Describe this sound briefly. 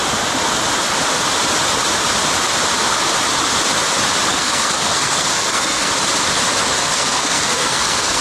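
Mountain waterfalls pouring over rock ledges into shallow pools, a steady loud rush of falling water.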